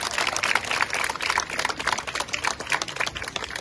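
Crowd applauding: many hands clapping quickly and unevenly, tailing off near the end.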